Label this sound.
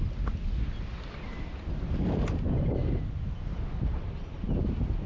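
wind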